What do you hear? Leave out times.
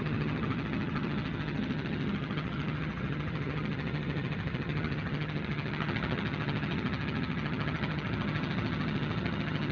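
Small air-cooled single-cylinder petrol engine mounted inboard in a boat, running steadily under way, heard up close with a fast, even beat.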